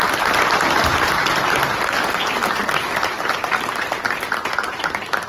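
Audience applauding: many hands clapping together, thinning out to a few claps near the end.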